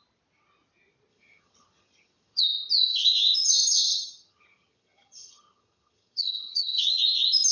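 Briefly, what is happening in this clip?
Caged songbird, a Brazilian 'canela branca', singing short high twittering phrases of quick falling notes.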